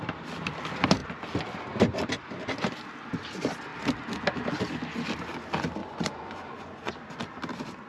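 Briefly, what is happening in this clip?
Plastic cargo-area side trim panel of a Hyundai Palisade being pulled and flexed by hand: scraping and rubbing plastic with many sharp clicks and knocks.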